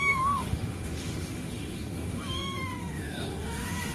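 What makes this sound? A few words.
kitten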